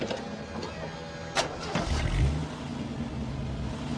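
Car engine revving up about halfway through, then running steadily at a low pitch. A sharp click comes just before the rev.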